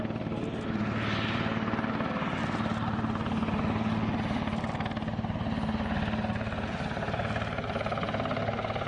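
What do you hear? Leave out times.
Eurocopter AS532UL Cougar (Super Puma) twin-turbine helicopter in low flight.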